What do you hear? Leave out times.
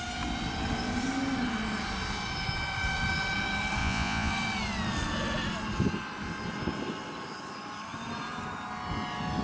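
Multirotor drone's electric motors and propellers whining in flight: several steady pitches that rise and fall together as it manoeuvres.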